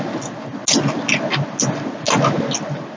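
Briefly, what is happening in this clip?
A person chewing fried tilapia with the skin on.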